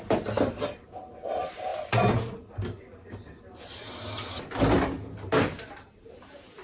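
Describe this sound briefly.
Kitchen handling sounds.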